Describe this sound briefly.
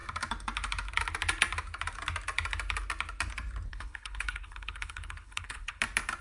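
Akko 3087 RF mechanical keyboard with Akko V3 Cream Blue switches being typed on steadily, a quick stream of key clicks with a few short pauses. The sound is loud and sharp, mostly the keycaps striking the switches as they bottom out.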